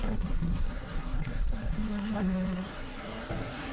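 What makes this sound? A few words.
car engine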